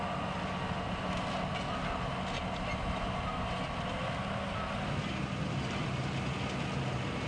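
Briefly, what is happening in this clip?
Claas Xerion 4000 tractor's diesel engine running steadily under load as it pulls a Lemken Azurit precision planter through the soil, with light clatter from the implement.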